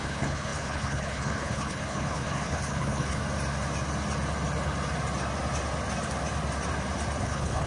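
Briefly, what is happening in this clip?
John Deere 5100M tractor's four-cylinder diesel engine running steadily under load while a John Deere 450M round baler works hay behind it.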